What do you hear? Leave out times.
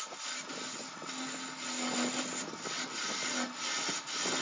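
Wood lathe turning a wood blank while a gouge cuts into it: a continuous scraping hiss of the tool peeling shavings, broken by frequent sharp ticks, over a faint steady whine of the lathe.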